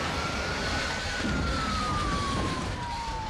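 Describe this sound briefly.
Car crash and explosion: a dense, continuous noise of blast and fire with many crashes of falling debris.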